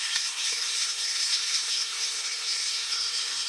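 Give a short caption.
Flexible-shaft die grinder with a small burr cutting an oil groove into a metal planer's cast-iron way: a steady high motor whine under a gritty grinding hiss.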